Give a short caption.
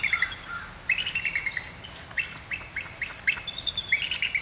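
Bald eagles calling.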